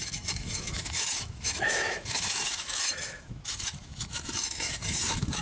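Metal digging spade chopping and scraping into dry, stony soil, an irregular run of scrapes and strikes; the ground here digs a bit softer.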